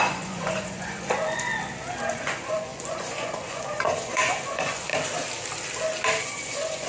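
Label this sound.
frying pan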